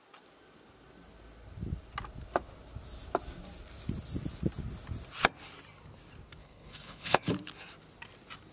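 A cat rolling and squirming on gravelly dirt: fur and grit scraping and crunching, with scattered sharp clicks. Near the end, a knife cuts through an onion against a wooden board.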